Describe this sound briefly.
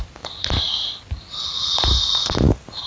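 Fingertips tapping on a phone's touchscreen: several sharp clicks, with short soft hisses between them that sound like breathing close to the microphone.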